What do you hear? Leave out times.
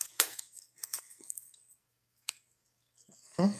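Fabric bag and shoulder strap being handled.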